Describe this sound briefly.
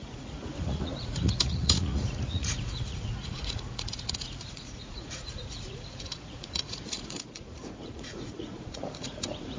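Small hardwood fire crackling, with irregular sharp snaps and pops over a low rumble.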